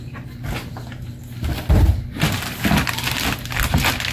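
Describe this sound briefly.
Cardboard shipping box and a plastic mailer bag being handled and torn open: irregular crinkling, rustling and tearing.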